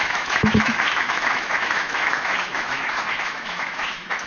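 Audience applauding, a dense patter of many hands clapping that gradually thins out, with one brief louder sound about half a second in.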